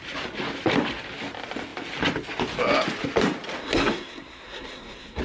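Cardboard shipping box being worked open by hand: cardboard scraping and rustling, with several sharp knocks, the loudest two about three and a half seconds in.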